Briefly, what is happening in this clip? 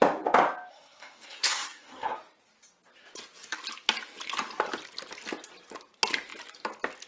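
Wooden spatula stirring vegetables and broth in the metal inner bowl of a Cookeo multicooker, knocking and scraping against the bowl.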